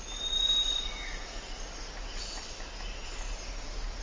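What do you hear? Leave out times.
Rainforest birds calling over a steady high drone.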